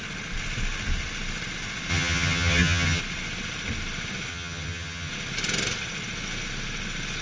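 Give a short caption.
Kart engines running at low speed, heard from the driver's seat, with a few sharp knocks.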